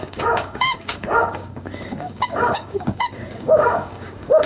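Young Welsh Corgi puppy giving a string of short, high-pitched whines and squeaks, each under half a second, some wavering in pitch.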